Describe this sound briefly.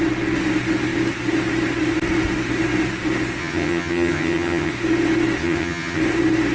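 A steady mechanical hum, as of a small motor running.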